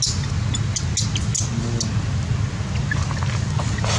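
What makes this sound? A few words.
animal calls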